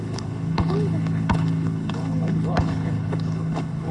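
Basketball being bounced and handled: three sharp thumps at uneven intervals, over a steady low hum.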